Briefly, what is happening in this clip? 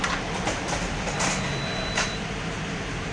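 Canon imageRUNNER photocopier running with its cooling fans blowing a steady hum and hiss, with scattered sharp clicks. One fan, the left one, is not turning: the fault behind error 805-0003.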